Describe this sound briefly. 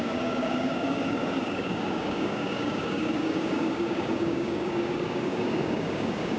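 Seoul subway commuter train pulling out of a station platform.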